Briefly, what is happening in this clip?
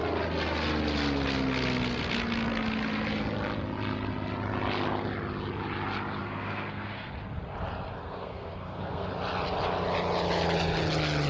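Yakovlev Yak-3 fighter's V12 piston engine and propeller in a flying display, running loud and steady between fly-bys. Its engine note drops in pitch each time it sweeps past, several times over.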